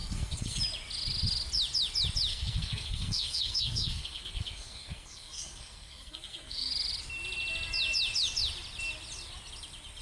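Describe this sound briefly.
Small birds singing.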